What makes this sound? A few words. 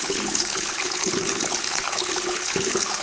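rain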